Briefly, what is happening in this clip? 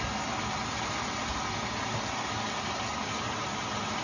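Bathroom tap running into a sink.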